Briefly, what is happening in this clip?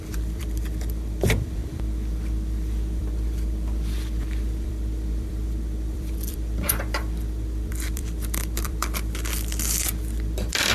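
Soft slime being poked, stretched and pulled apart by hand, giving scattered sticky pops and crackles.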